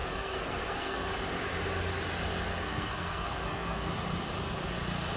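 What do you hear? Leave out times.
Jet engines of an Airbus A321neo at takeoff power, a steady even noise as the airliner accelerates down the runway and lifts off.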